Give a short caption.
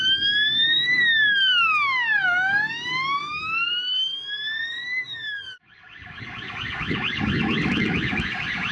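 Hungarian police car siren running through its tones.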